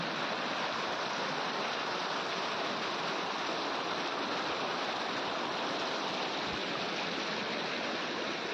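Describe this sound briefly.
Rain-swollen muddy floodwater rushing and churning in white-water turbulence over flooded ground, a steady, loud sound of running water.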